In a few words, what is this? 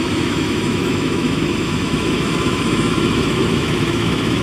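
helicopter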